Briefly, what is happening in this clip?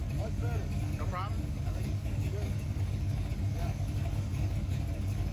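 A 1963½ Ford Galaxie's engine running steadily at idle, with its carburetor float freshly adjusted down.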